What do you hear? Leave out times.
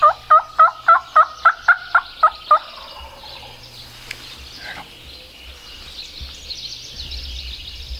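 Turkey yelping.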